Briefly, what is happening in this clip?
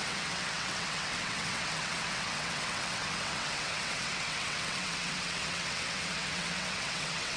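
Modified pulling tractors with supercharged engines running hard under load, loud and distorted on the recording.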